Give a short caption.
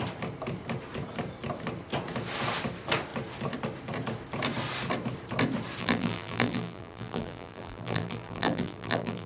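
A composite baseball bat barrel is rolled back and forth by hand under pressure between the rollers of a bat-rolling machine.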